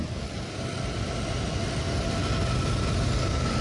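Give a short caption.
Mercedes-Benz M120 V12 idling steadily while it warms up after a front crankshaft seal replacement, with a steady whine over the low hum.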